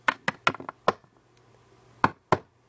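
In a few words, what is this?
knocking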